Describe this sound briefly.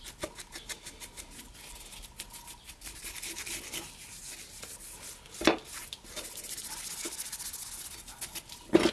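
Bristle brush scrubbing liquid onto a steel cleaver blade: a soft, scratchy brushing sound, broken by about seven sharp knocks of brush or metal against the blade and table.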